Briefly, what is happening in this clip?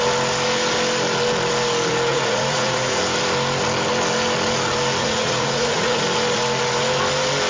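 Diesel engine of an articulated log skidder running steadily at high revs while working a mud pit.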